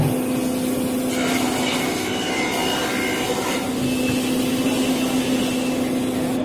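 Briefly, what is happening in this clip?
Compressed-air spray gun hissing as finish is sprayed onto a wooden swing-cot frame, over a steady low hum.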